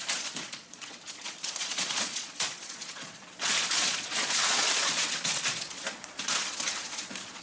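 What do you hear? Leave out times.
Brown paper bags crinkling and rustling as kittens pounce, roll and wrestle on them, in irregular bursts with a few short quiet spells.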